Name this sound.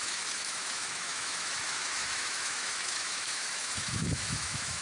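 rain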